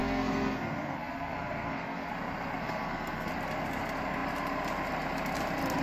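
Valtra N154e harvester tractor's diesel engine and crane hydraulics running. About a second in the steady whine drops away as the revs fall, and the engine runs on at a lower, idling note, with a few light clicks near the end.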